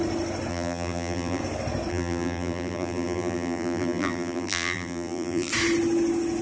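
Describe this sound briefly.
Engine running steadily at a constant speed.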